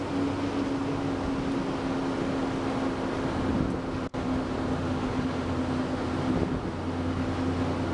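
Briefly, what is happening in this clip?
A minibus running, heard from inside the cabin: a steady engine drone holding one pitch, with road and wind noise beneath it.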